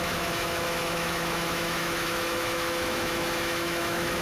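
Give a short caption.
Electric motor and propeller of a GWS Stearman RC model biplane in flight, heard from a camera on its wing: a steady motor hum that shifts slightly in pitch now and then, under a constant rush of wind over the microphone.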